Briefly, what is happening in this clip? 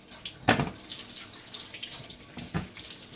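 Water running and splashing, with scattered light knocks and clinks.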